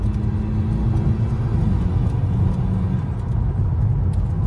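Steady engine and road rumble inside the cabin of a VW Scirocco on the move, with an engine note that holds steady for a few seconds before easing off. The engine runs smoothly without misfiring on its newly replaced cylinder-3 coil pack.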